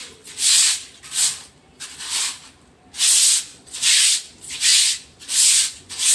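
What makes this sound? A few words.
broom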